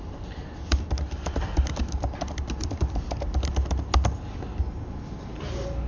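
Computer keyboard typing a search query: quick, uneven keystrokes for about four seconds, then the typing stops.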